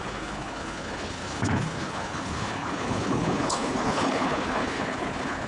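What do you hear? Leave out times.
Motor vehicles passing, the sound rising and fading several times.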